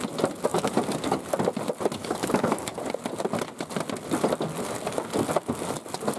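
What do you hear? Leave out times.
Golf-ball-sized hail pelting a vehicle: a dense, steady clatter of countless impacts that never lets up.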